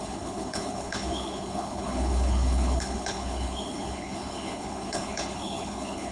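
Mode button on an electric ATV's handlebar LCD display pressed three times, each press a pair of small sharp clicks, about two seconds apart. A brief low rumble comes just before the second press.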